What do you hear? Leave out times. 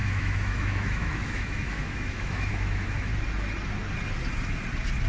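Steady street traffic noise: a motor vehicle's engine running close by, a low hum under an even hiss.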